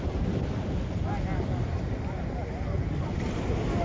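Wind buffeting the microphone in a steady low rumble, with the indistinct voices of many people on the beach behind it.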